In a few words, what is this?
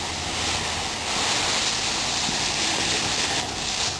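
leaves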